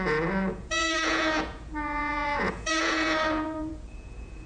cricket outside, exercising creaking with wooden doors inside
12 August 2012, 23:32